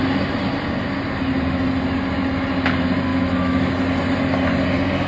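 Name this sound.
machinery engine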